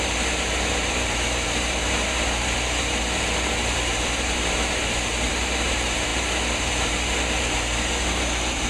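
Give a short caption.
Ninja countertop blender running, blending frozen fruit, baby spinach and soy milk into a smoothie.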